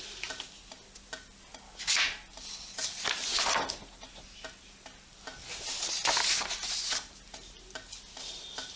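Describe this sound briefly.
Sheets of paper being handled and shuffled: irregular rustling in several short spells.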